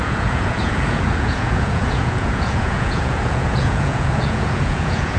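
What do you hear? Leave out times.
A low mechanical hum.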